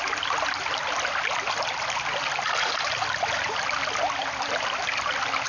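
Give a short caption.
Shallow stream running over rocks, a steady trickling wash of water.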